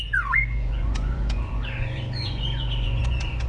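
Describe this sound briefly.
White-rumped shama singing continuously: a fast, varied run of loud whistled phrases, slurred glides and warbles, with sharp clicks mixed in.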